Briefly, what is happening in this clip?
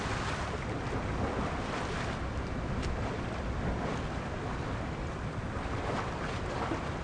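Young Asian elephant splashing in a pool, swishing its trunk through the water and wading: irregular splashes and sloshing water.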